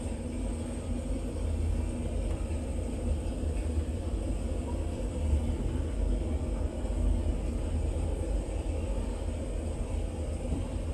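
Steady low rumble with a faint hiss and a thin, steady high whine: the room noise of an indoor gallery, with no distinct events.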